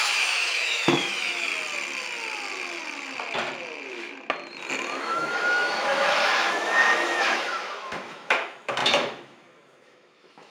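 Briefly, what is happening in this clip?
Angle grinder with a thin cutting disc cutting into the corner of an aluminum composite panel, running loud and steady under load with its whine wavering as the disc bites.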